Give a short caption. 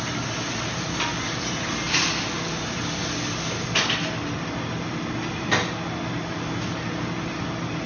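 Metal spatula scraping and knocking on the frozen steel pan of a rolled-ice-cream cold plate, a few short sharp scrapes and clacks at irregular intervals. Underneath is a steady low hum.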